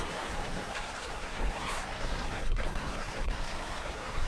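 Wind buffeting the microphone in gusts over choppy water lapping around a small boat's hull.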